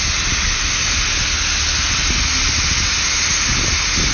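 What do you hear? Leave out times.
Machinery at work: a steady loud hiss over the low rumble of an engine running.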